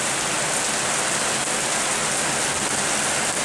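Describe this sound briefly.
Rain falling steadily.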